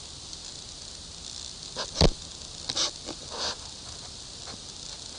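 Handling noise: one sharp, loud knock about halfway through, followed by a few softer taps and rustles.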